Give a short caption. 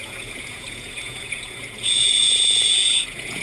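Scuba regulator breathing underwater.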